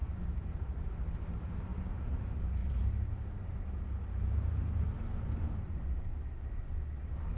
Sound effects > Vehicles
250805 094811 PH Travelling in the back of a bus
Travelling in the back of a bus. I made this recording while sitting on the lasts seats, in the back of a bus travelling between Tanza and Manila, in the Philippines. One can hear the atmosphere in the vehicle, with the engine, the bumps of the road, the driver honking sometimes, as well as some people talking and/or eventually using their mobile phones to watch some videos or make some video calls (but nothing disturbing), and the doors of the bus opening and closing when someone comes in or exits. Recorded in August 2025 with a Zoom H5studio (built-in XY microphones). Fade in/out applied in Audacity.
doors, horn, Philippines, soundscape, travel